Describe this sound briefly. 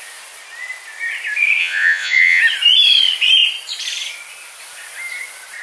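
Small birds chirping in four short bouts of rapid calls, with quiet stretches between.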